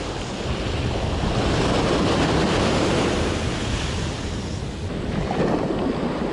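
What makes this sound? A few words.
ocean waves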